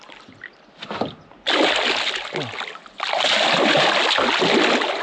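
Water splashing in two rough bursts, the first about one and a half seconds in and the second from about three seconds on, as a freshly landed haimara thrashes in the water.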